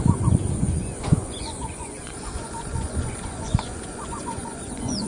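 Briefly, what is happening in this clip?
Birds calling in short repeated chirps and clucks, in little groups of two to four notes, over a steady high insect drone, with irregular low thuds and rumble underneath.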